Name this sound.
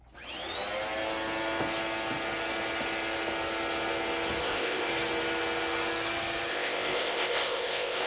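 vacuum, drill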